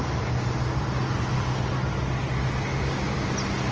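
Steady, unchanging low engine hum over a background hiss, as of a motor vehicle running nearby.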